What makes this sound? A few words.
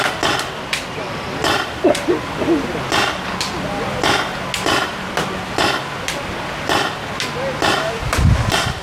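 paintball marker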